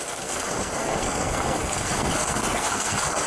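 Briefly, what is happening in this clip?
Mountain bike riding fast down a dry dirt trail: tyres rolling over loose dirt and dry leaves, the bike rattling over bumps, with wind noise on the camera's microphone.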